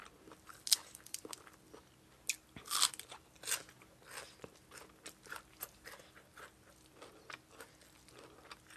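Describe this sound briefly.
A person chewing and crunching crisp raw vegetables and papaya salad: a steady run of short, crisp crunches and wet chewing.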